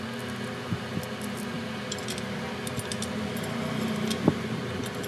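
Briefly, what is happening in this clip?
Pillar drill press running and drilling into a metal block.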